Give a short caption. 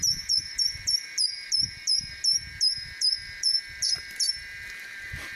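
Forest insects calling.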